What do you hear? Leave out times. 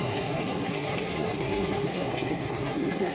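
Indian Railways EMU local train running past, its steel wheels clattering over the rail joints with a few steady whining tones over the rumble.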